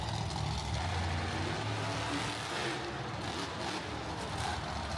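Monster truck engines running loudly. A few brief rushes of noise come in the second half as a truck climbs over the crushed cars.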